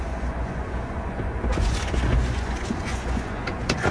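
Low rumble of a handheld camera's microphone being moved about inside a parked car, with a few faint clicks in the second half.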